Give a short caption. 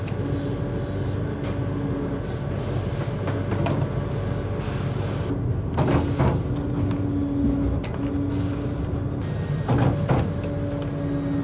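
Toe-lasting machine at work lasting a leather boot upper over the toe of the last: a steady machine hum with a pitched tone that comes and goes, broken by about eight short, sharp hisses as it cycles.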